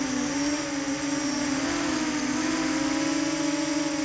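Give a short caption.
Electric motors and propellers of a small radio-controlled aircraft, heard close up from its onboard camera: a continuous buzzing whine whose pitch rises and dips several times with the throttle, over a faint constant high whine.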